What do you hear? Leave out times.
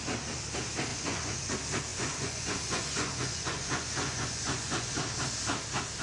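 Pennsylvania Railroad 643, an 0-6-0 steam locomotive, working a train: a rapid, even run of exhaust chuffs over a steady steam hiss.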